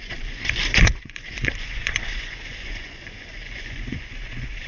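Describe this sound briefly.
Snowboard sliding and carving down a groomed run.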